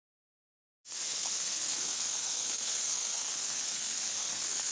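A small rocky waterfall rushing and splashing, a steady hiss of falling water that starts suddenly about a second in after dead silence.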